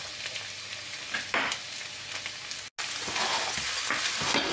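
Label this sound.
frying onion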